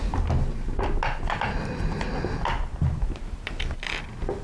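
Tamiya DT-03 RC buggy's plastic tub chassis being handled and laid down on a wooden table: a string of light clicks and knocks, a few of them duller thumps.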